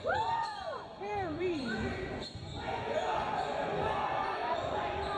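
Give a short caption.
Volleyball being played on a gymnasium court: the ball being struck and sneakers squeaking on the hardwood floor, with players and spectators talking, all echoing in the large hall.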